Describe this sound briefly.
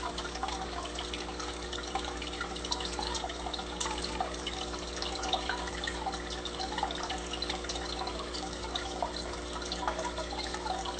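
Aquarium water trickling and bubbling steadily, over a constant hum from the tank's equipment.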